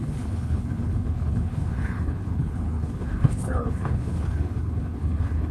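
Steady low rumble inside a Siemens electric suburban train carriage. Brief faint voices come through about one and a half seconds in and again around the middle.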